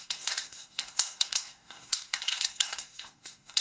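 Thin aluminium from a cut soda can crinkling and crackling as it is folded over on itself by hand, in an uneven run of sharp crackles several times a second.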